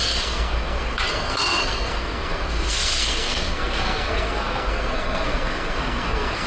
cologne, muelheim, berliner strasse, markt abbau
abbau des wochenmarkts am frühen nachmittag - lkw beladen, stände einräumen und abbauen, türkische kommunikationen
soundmap nrw: social ambiences/ listen to the people - in & outdoor nearfield recordings
27 August 2008